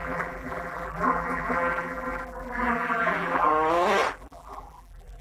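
Small Chihuahua-type dog howling and whining in one long, wavering, buzzy vocalisation, its pitch wobbling up and down. It rises at the end and stops about four and a half seconds in.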